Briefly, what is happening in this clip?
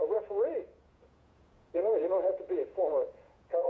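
Speech only: a person talking.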